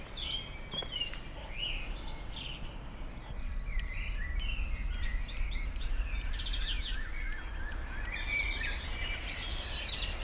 Soundscapes > Nature
English garden, early morning, spring, quiet, birds, dawn chorus
A large garden in Aylesbury, recorded at 5.08am on 30th March 2011. Peaceful, various birds.